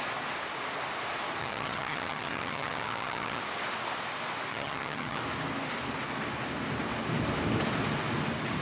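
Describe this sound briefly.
Steady heavy rain drumming on a corrugated tin roof, with water running and dripping off the roof edge.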